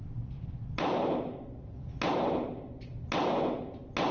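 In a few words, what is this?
pistol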